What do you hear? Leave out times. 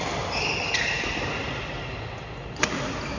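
Badminton being played.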